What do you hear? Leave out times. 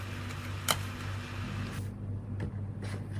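Steady low electrical or fan hum, with a few light clicks and rubs as a small cardboard product box is handled.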